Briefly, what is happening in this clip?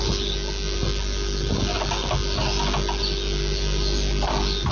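A screwdriver working out the small screws from the plastic underside of a toy remote-control car: scattered light clicks of metal on plastic, over a faint steady hum.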